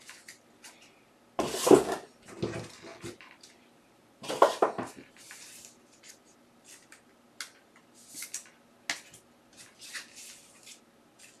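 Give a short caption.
Hockey trading cards being handled and sleeved: an irregular string of short papery swishes and rustles as cards slide against each other and into plastic sleeves.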